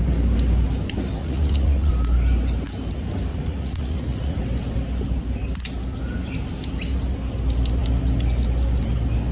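Birds chirping over a steady low rumble of outdoor background noise, with a single sharp click about five and a half seconds in.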